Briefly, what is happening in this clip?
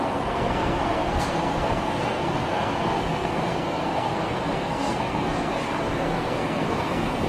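Inside a Nagoya City Subway 6050 series train running through the tunnel: a steady rumble of wheels and motors.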